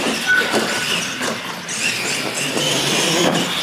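Two radio-controlled monster trucks racing on a concrete floor: electric motors and gearboxes whining and tyres rumbling as they run up the launch ramps.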